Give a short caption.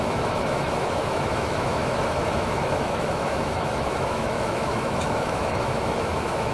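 Steady engine and road noise inside a Temsa Maraton coach cruising on a motorway, with an even hum that holds level throughout.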